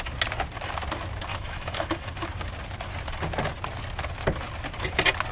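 Rain tapping on a van's metal roof: many small scattered ticks over a steady low rumble.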